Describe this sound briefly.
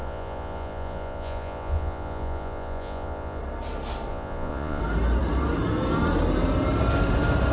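Inside a 2012 New Flyer C40LF city bus: the Cummins Westport ISL G natural-gas engine and Allison B400R automatic transmission drone steadily while under way.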